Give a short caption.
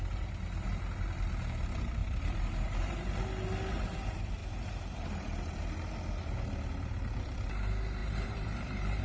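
JCB 3DX backhoe loader's diesel engine running steadily under load while digging, with a few short knocks.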